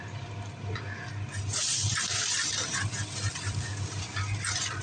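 A hand sickle cutting through a young date palm frond at its fibrous base: a scratchy, rustling cut about two seconds in, followed by lighter scraping and one sharp click near the end.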